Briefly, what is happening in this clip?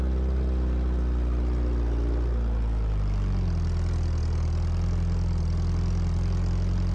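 Sporting trials car engine running under load, its revs rising and falling several times.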